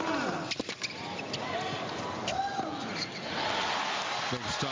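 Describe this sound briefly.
Tennis rally on a hard court: sharp racket strikes on the ball and ball bounces.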